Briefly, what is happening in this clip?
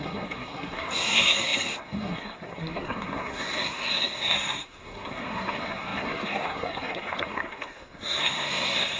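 Scuba diver breathing through a regulator underwater.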